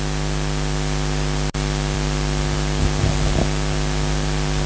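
Steady electrical mains hum with a ladder of evenly spaced overtones, cut out for a split second about two seconds in. A few faint soft knocks come a little past the middle.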